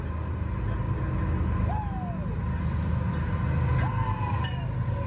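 BNSF diesel freight locomotives approaching and passing at the head of a double-stack container train, a low engine and rail rumble growing louder as they draw level. A steady high tone sounds over it, with two brief falling squeals about two and four seconds in.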